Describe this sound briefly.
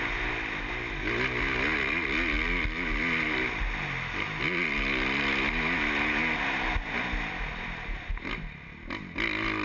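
KTM motocross bike's engine, heard close from the onboard camera, revving up and dropping back again and again as it accelerates and shifts around the track.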